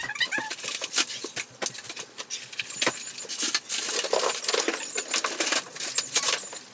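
Plastic packaging rustling, with a run of clicks and knocks as frozen food is packed into a freezer drawer.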